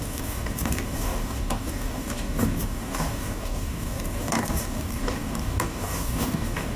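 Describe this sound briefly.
Black vinyl electrical tape being pulled off its roll and wrapped around a cable connector: faint, scattered clicks and crackles of tape and hand handling, a few sharper ticks among them, over a low steady hum.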